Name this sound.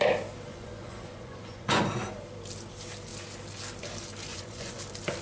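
kitchen utensils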